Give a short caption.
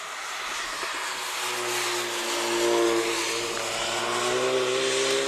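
A hatchback's engine accelerating hard past on a wet track, with tyre spray hissing underneath.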